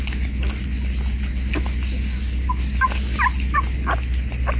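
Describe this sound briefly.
Nursing puppies giving short, high squeaks and whimpers as they suckle, with a few faint clicks.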